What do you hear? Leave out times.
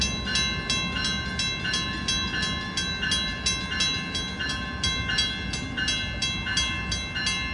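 Level-crossing warning bells ringing in a quick, steady rhythm over the low rumble of a Brightline Siemens Charger SCB-40 diesel locomotive creeping slowly up to the crossing.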